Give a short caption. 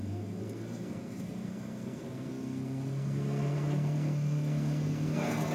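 A vehicle's engine running steadily while driving along a road.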